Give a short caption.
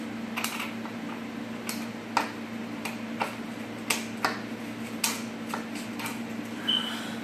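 Child's plastic-handled scissors snipping through paper card.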